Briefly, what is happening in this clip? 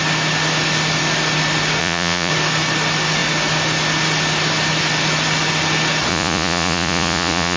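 Fire engines running steadily, an even engine drone with a steady hum.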